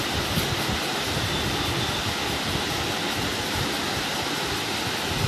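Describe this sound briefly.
Muffled rustling and low bumping close to the phone's microphone over a steady hiss, while a dog mouths and gnaws playfully at a person's hand.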